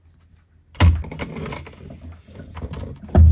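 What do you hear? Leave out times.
A car battery and the plastic parts around its tray being handled under a truck's hood: a string of irregular thuds and clunks.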